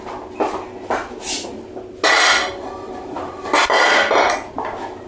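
Metal kitchenware clattering: a stainless-steel ladle and pots knocking together, with two loud ringing clanks, one about two seconds in and one near four seconds.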